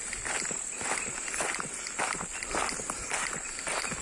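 Footsteps on a dirt and gravel road, a person walking with faint, irregular crunching steps about two a second.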